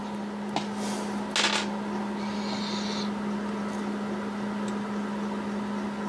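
Handling noises as a brass clock movement is freed and lifted out of a wooden clock case: a small click about half a second in and a louder, sharp click about one and a half seconds in, with brief rustling later, over a steady low hum.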